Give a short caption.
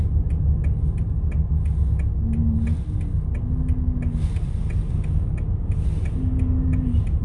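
A car's turn-signal indicator ticking at a steady, even rate inside the cabin, over the low rumble of the car idling at a stop.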